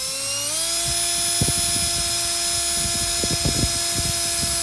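Cordless drill boring a screw hole up through a plastic car bumper lip: the motor whine climbs in pitch, steps up about half a second in, holds steady, then stops at the very end. A few dull knocks sound under it.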